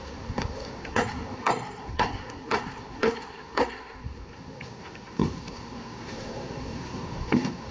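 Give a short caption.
A metal striking tool tapping a bolt into a wooden post.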